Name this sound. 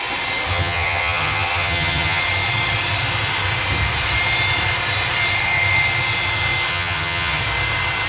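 hair clipper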